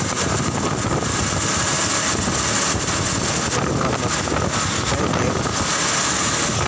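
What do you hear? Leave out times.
Motorcycle tricycle engine running steadily while riding along a road, with wind buffeting the microphone.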